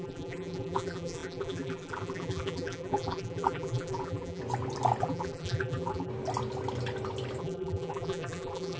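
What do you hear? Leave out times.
A thin stream of tap water running from a bathroom faucet into the sink.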